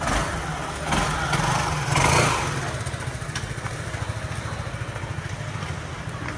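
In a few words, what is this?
motorbike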